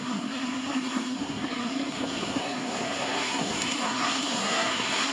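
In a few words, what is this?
jet engine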